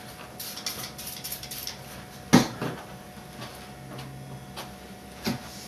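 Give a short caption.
Foam RC model airplane and tools being handled on a workbench: scattered light knocks and rubbing.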